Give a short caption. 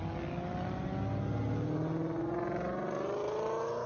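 Small RC off-road truck's electric motor and gears whining.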